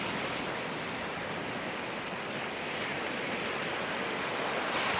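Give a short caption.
Ocean surf.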